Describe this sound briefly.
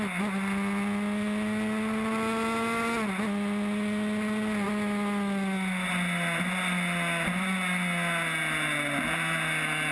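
Yamaha YZ85 two-stroke single-cylinder engine in a 1994 Honda RS125 race bike, run hard around a track.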